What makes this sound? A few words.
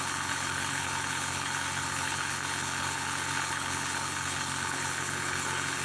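air compressor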